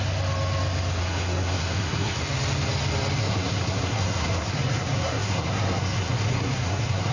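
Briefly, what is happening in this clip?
Fuel-injected Ford 302 (5.0-litre) V8 from a 1994 Mustang idling steadily, heard from the open engine bay.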